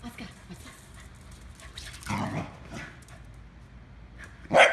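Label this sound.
dog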